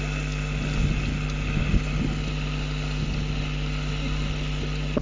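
Steady electrical mains hum from the broadcast audio equipment under faint background noise, with a sharp click about five seconds in, after which only the hum remains.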